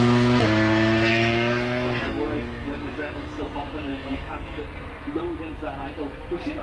Silverstone Circuit, Towcester, UK - british motorcycle grand prix 2022 ... moto grand prix ......
british motorcycle grand prix 2022 ... moto grand prix free practice four ... outside of copse ... dpa 4060s clipped to bag to zoom h5 ...